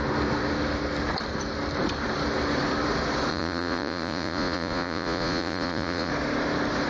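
Johnson 90 hp V4 two-stroke outboard running steadily under way, with wind and water noise. A sharp knock comes about one and a half seconds in, and a weaker one just after.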